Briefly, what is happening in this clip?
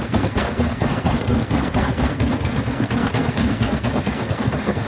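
Jaw crusher running under load: a steady low machine drone with constant rapid crunching and cracking as stone is broken between the corrugated jaw plates.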